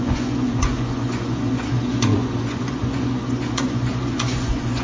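Brown onion gravy heating toward a boil in a skillet, with irregular small pops and ticks of bubbles bursting about once a second over a steady low hum.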